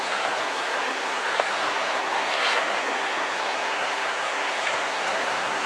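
Steady hiss of gentle surf washing onto a sandy beach, with a brief louder rush about two and a half seconds in.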